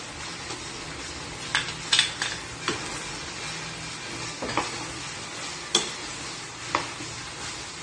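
Wooden spatula stirring creamy pasta in a nonstick frying pan over a steady sizzle, with several sharp clicks and knocks of the spatula against the pan.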